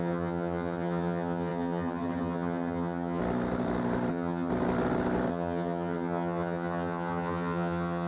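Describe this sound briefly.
72 hp McCulloch four-cylinder two-stroke drone engine on a gyrocopter, hand-propped.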